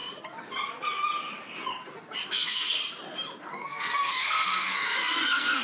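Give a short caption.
Miniature bantam chickens in cages clucking and squawking in many short calls.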